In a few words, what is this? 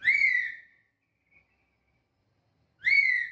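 lory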